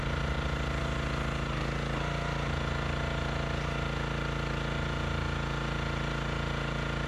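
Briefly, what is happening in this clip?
Small gas engine of a Performance Built hydraulic log splitter running steadily, its note dipping briefly a few times as the ram is worked through logs.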